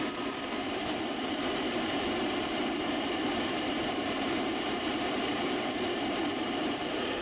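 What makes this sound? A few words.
helicopter engine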